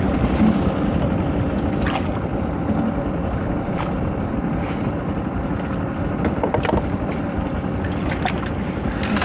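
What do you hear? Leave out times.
Steady low ambience of wind and water around a small fishing boat at sea.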